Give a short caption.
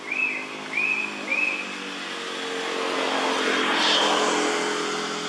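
A motor vehicle passing by.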